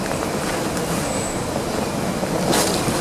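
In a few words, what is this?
forest ambience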